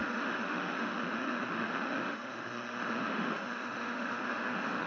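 Steady hissing static, like an untuned analogue television, dipping a little in level about two and a half seconds in.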